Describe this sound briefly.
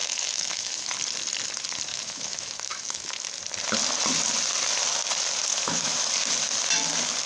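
Chopped tomatoes sizzling in hot oil with fried onions in a metal pot.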